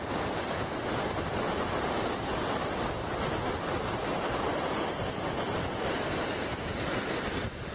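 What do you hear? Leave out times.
Whitewater mountain creek rushing and cascading over granite boulders: a loud, steady rush of water.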